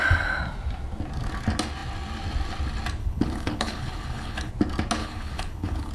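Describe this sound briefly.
Orange rotary-dial telephone being handled and dialed: the handset clatters as it is lifted, and the finger wheel is wound round and runs back with quick runs of clicks.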